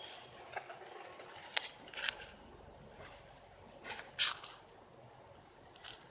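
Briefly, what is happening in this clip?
Grass blades rustling and clicking close against the recording phone as it is pushed through tall ornamental grass, with a few sharp clicks.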